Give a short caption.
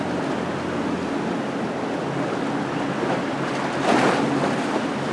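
Fast, choppy water rushing and splashing around the boats.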